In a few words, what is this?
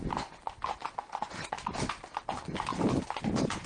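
horse hooves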